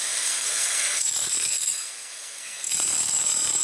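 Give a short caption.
Corded electric demolition hammer chiselling into the packed soil of a plumbing trench: a continuous rattling hammer with a thin high whine. It runs in long stretches with a few short breaks.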